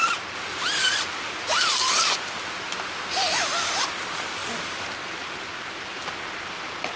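Hilleberg Rogen tent door zipper being pulled in four short strokes, each a brief rasp that rises and falls in pitch, followed by a single sharp click near the end.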